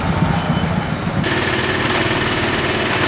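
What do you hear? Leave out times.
Several small motor scooter engines running and revving as a group of scooters pulls away and rides off, their pitch rising and falling.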